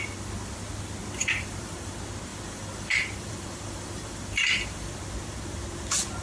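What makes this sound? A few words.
spoon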